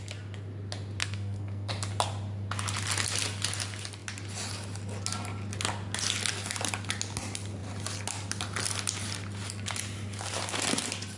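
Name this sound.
parchment paper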